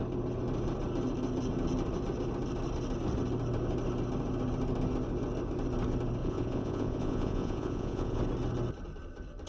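Drill press running steadily as a brad point bit drills holes through two layers of KYDEX sheet. The motor cuts off about eight and a half seconds in.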